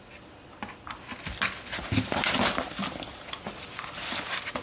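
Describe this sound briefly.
A Bengal cat pawing and scrambling about a cardboard box and batting a plastic ball: irregular scrapes, scuffs and light knocks on the cardboard.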